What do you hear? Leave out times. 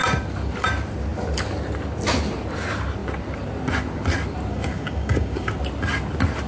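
Fingers scraping and pinching rice off a ceramic plate, eating by hand: scattered light scrapes and clicks.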